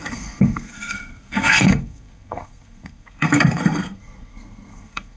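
Handling noise from a small refractor telescope tube being turned over and shifted on a wooden tabletop: a light knock, then two louder rubbing bumps about two seconds apart, and a small click near the end.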